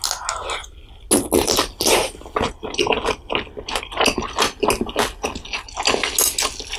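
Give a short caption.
Close-miked chewing of spicy pollack roe soup: a quick, irregular run of wet clicks, smacks and crunches from the mouth.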